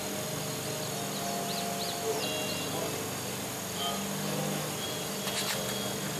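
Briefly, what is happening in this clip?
Hummingbird's wings humming, fading in and out as it hovers and darts about.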